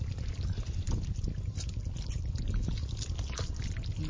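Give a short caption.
Water splashing and trickling in short irregular splashes, over a steady low rumble.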